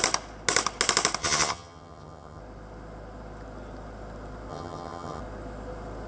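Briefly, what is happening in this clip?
Rapid automatic gunfire in two bursts.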